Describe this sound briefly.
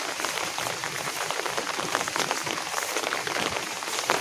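Steady rain falling: a dense, even patter of raindrops.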